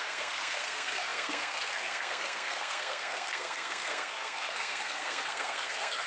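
Steady noise of running water, a continuous trickling rush with no breaks.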